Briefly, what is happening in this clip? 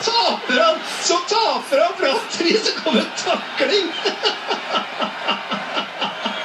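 Men laughing hard, in rapid repeated fits.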